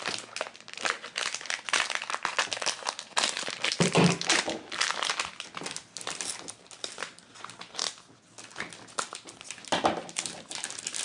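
Crinkling and crackling of a foil-plastic blind-bag wrapper being torn and pulled off a small plastic cheese-wheel toy capsule, in irregular bouts with a short lull about two-thirds of the way through.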